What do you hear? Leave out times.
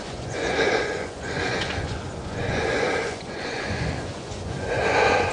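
A person breathing hard.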